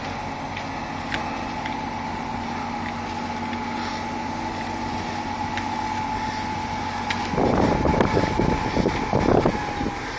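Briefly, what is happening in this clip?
A truck engine running steadily, with a steady whine over a low hum.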